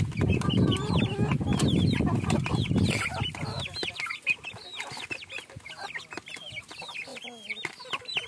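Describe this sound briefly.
Young Basilan chickens peeping and clucking while they feed from a tray of dry feed, many short high chirps overlapping.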